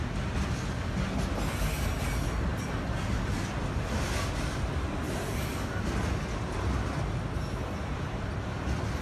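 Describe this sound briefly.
Freight train of autorack cars rolling past close by: a steady rumble of steel wheels on the rails, with a few sharp clicks from the wheels.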